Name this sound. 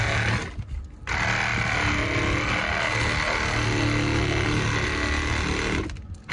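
reciprocating saw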